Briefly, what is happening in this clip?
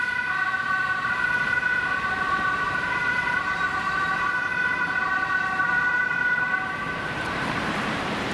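Ambulance two-tone siren alternating steadily between two pitches.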